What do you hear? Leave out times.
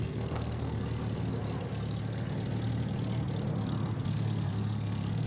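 Hawker Hurricane's Rolls-Royce Merlin V12 running at taxi speed.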